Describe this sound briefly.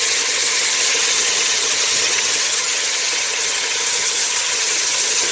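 Pieces of seasoned cow foot dropped into hot oil in a metal pot: a loud sizzle at once, settling into a steady frying hiss, with a few knocks of a stirring utensil against the pot.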